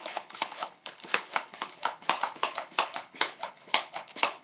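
Buzz Bee Panther toy dart blaster being pumped quickly to build air pressure: a steady run of plastic clacks from the pump stroke, about three or four a second.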